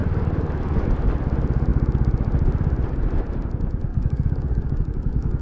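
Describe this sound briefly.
Royal Enfield Classic 350's single-cylinder engine running at low revs as the bike slows for a junction.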